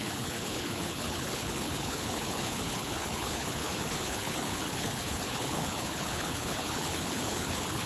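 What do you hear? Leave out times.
Minnehaha Falls cascading down stepped rock ledges: a steady, full rush of falling water.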